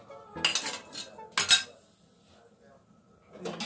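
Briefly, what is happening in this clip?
A metal spoon and aluminium cookware clanking together.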